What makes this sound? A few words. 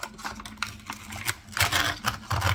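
noodle slurping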